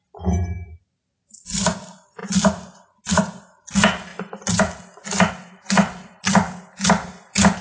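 Chef's knife chopping green onions on a wooden cutting board: a steady rhythm of about ten crisp cuts, a little under two a second, each ending in a knock of the blade on the board. A soft thud comes about half a second in, before the chopping starts.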